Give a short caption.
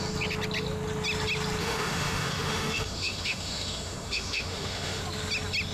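Young sooty-headed bulbuls calling.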